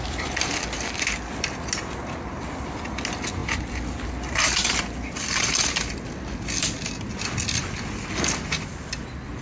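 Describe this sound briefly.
Metal tent poles for a Kovea Nest W tent clinking and rattling as they are sorted, snapped together and fed through the tent fabric, giving irregular sharp clicks, with scattered clusters of louder clatter.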